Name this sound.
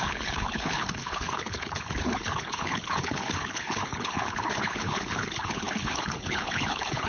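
hose water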